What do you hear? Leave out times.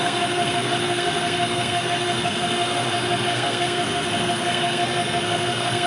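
Metal lathe running steadily while turning a ductile iron workpiece, with a steady mechanical whine of several tones.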